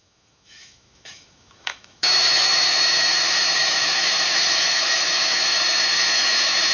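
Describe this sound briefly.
Cordless power drill drilling holes through the steel fender to mount its bracket, in runs with a steady whine. There are a few short runs.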